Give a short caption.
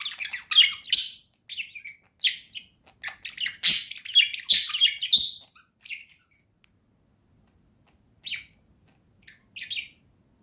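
Budgerigar singing.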